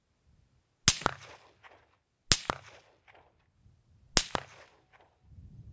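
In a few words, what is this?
rifle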